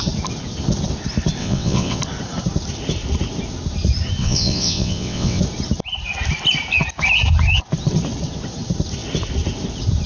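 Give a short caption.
Small forest songbirds calling.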